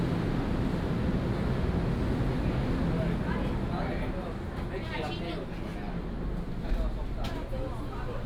from the station hall, walking to the station platform